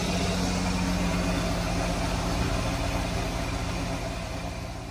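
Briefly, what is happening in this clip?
Mercedes 500SEC's M117 V8 running at a steady idle on a substitute ignition coil. The original coil tests within spec but gives too little spark to start the engine.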